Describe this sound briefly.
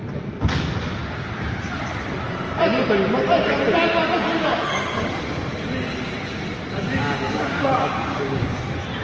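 Spectators' voices and chatter throughout, with a few sharp knocks.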